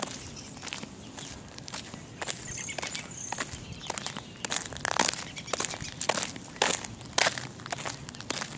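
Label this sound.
footsteps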